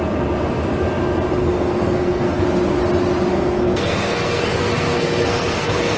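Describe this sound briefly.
CNC nesting router running: steady machine noise with a high whine that comes in and out, as its gantry and vacuum lifter carry a sheet of board onto the bed.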